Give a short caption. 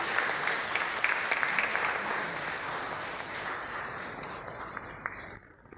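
Audience applauding with many hands clapping.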